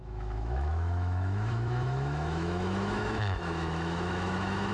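Volkswagen Golf R's turbocharged 2.0-litre four-cylinder engine and exhaust in race mode under hard acceleration. The revs climb, drop suddenly about three and a half seconds in as the gearbox shifts up, then climb again.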